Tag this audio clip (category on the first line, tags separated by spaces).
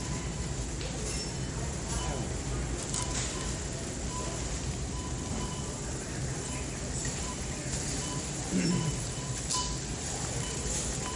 Soundscapes > Indoors
ambience counter groceries grocery-store Phone-recording shopping-cart